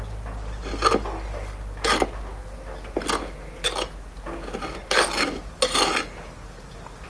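Metal spoon scraping and clinking against a glazed clay bowl while stirring chopped onion and cheese, a short scrape every half second to second, tailing off near the end.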